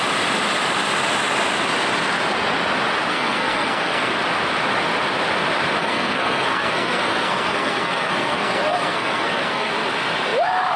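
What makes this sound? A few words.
ocean surf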